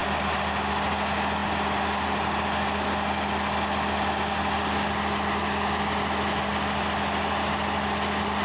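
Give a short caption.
The diesel engines of an Allis-Chalmers HD-11 crawler and a Caterpillar D6 dozer run steadily, pulling as the two machines push a pile of dirt and brush together.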